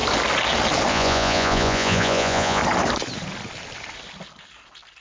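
Slime blower firing: a loud gushing spray that starts suddenly, holds steady for about three and a half seconds, then trails away over the next two.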